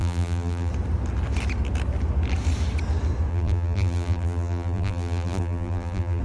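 Steady low engine rumble, even throughout, with a few faint clicks and hisses over it.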